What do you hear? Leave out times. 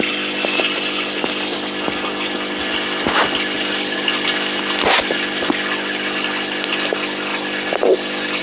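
Aquarium pump running: a steady hum with water bubbling.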